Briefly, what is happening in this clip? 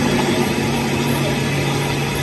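A machine motor running steadily, with a constant low hum under an even noise.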